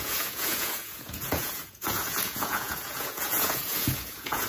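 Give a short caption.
Shredded paper packing filler rustling and crinkling as hands dig through it and pull out a wrapped item.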